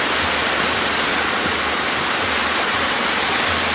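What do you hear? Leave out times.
Heavy surf: a steady, unbroken rush of breaking waves and churning water.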